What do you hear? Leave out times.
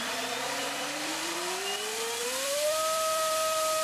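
Brushless outrunner motor (NTM Propdrive 3842 EF-1, 1300kv) spinning a 7x8 APC propeller on a thrust stand, run on a 5-cell LiPo, above the motor's listed rating.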